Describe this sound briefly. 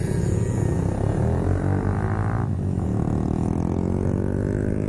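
Kawasaki Z125's 125 cc single-cylinder engine with an aftermarket full exhaust, running under way through the gears.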